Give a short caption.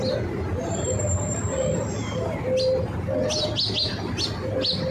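Small birds chirping in many short, quick calls, with a pigeon cooing low underneath through most of it.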